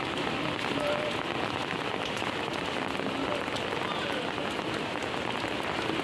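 Steady rain falling on wet ground and pooled water, with individual drops ticking nearby.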